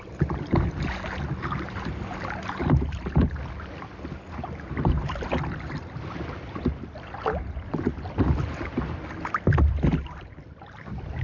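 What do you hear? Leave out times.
Paddle strokes and water splashing and lapping against a paddle board's hull.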